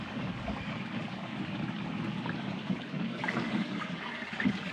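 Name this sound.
stream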